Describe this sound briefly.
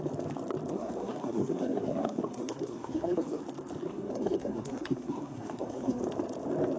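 Underwater ambience picked up by a camera in its waterproof housing: a steady low churning of water, with many faint scattered clicks and crackles.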